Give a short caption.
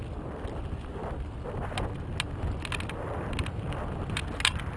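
Mountain bike riding on a dirt trail, picked up by a helmet-mounted camera. Steady wind and tyre rumble, with frequent sharp clicks and knocks from the bike rattling over bumps, and a couple of louder knocks standing out.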